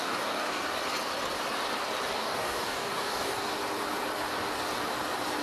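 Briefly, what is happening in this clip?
Massey Ferguson 750 combine harvester working under full load through standing wheat: its engine, threshing drum and cutting gear running in a steady, dense mechanical din that grows slightly louder as the machine comes close.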